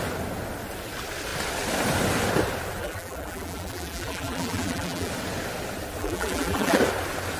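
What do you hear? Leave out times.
Ocean surf.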